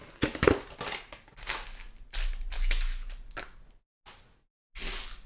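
An Upper Deck Trilogy hockey card box being torn open and its packs pulled out and handled: irregular crinkling, tearing and rustling of cardboard and wrappers, with a short pause about four seconds in.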